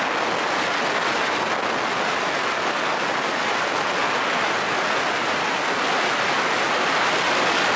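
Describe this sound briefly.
Steady rush of wind on the microphone mixed with tyre noise on asphalt as an unpowered downhill racing cart rolls at speed, with no engine.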